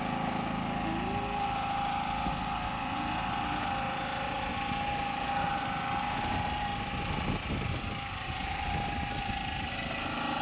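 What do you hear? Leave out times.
Small engine aboard a wooden fishing boat running steadily at constant speed: an even drone with a held hum that does not change.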